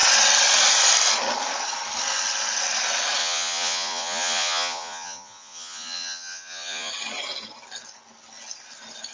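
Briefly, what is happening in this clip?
Turning tool cutting a spinning wooden spindle on a lathe, shavings peeling off in a hissing scrape.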